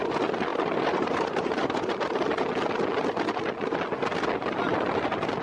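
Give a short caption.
Passenger train in motion: a steady, loud rumble and rattle of the running gear on the track, with wind buffeting the microphone.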